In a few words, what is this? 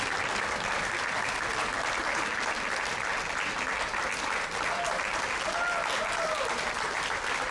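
audience applause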